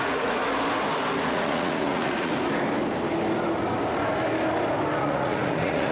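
Several dirt-track race trucks running hard together on a dirt oval, a steady, loud mix of engine notes that rise and fall against each other as the trucks go through the turns.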